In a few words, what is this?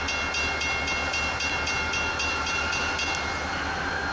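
crossing bell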